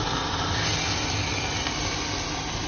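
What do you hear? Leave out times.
Steady sizzling hiss of hot saag simmering in a steel pan, just taken off the heat and still steaming.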